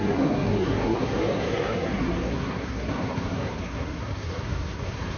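Motorcycle engine idling with an even, rapid low pulsing. A steady hum over it stops a little under halfway through.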